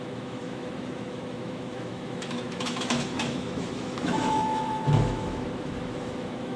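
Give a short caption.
Elevator arriving at a hallway landing: under a steady hum, a few light clicks.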